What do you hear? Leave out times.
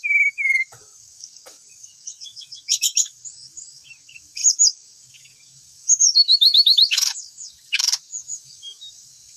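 Brown-chested jungle flycatcher singing.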